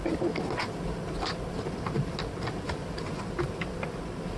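Wooden jigsaw puzzle pieces clicking and tapping as they are handled and pressed into place on a table: a quick cluster of light clicks in the first second, then a few scattered single clicks.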